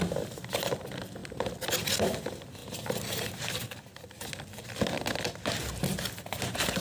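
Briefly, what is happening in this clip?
Hard plastic shoe-rack parts clicking, knocking and scraping as white shelves are pressed onto red X-shaped plastic legs, in short irregular clicks with light rustling between them.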